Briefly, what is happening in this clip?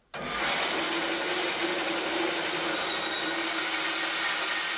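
Bench bandsaw cutting through 4x2 softwood.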